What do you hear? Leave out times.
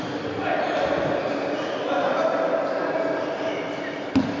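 Voices echoing in a large hall, with occasional short clicks of a table tennis ball striking bats and the table during a doubles rally.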